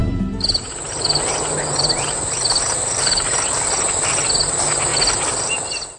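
Field crickets or other singing insects: a steady high trill, with short chirps repeating evenly about one and a half times a second. It cuts off suddenly near the end.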